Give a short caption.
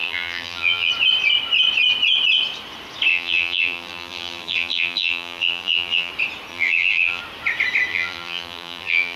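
Dawn chorus of songbirds.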